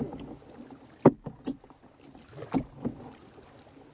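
Kayak paddle strokes in calm water: irregular splashes and drips from the paddle blades, the loudest a single sharp splash just over half a second in.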